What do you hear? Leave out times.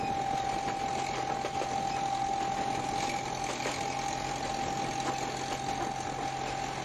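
Narrow-gauge train running, its engine giving a steady high-pitched whine over continuous running noise.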